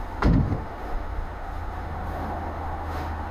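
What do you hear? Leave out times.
Jeep engine idling with a steady low rumble.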